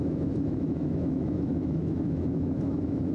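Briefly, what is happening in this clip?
Steady cabin noise of a Boeing 737-800 in flight: its CFM56 turbofan engines and the rushing air, heard from inside the cabin as an unchanging low hum.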